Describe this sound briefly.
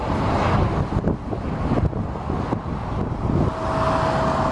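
Loud outdoor airfield ambience: a dense, fluctuating rumble of wind on the microphone and distant aircraft engine noise.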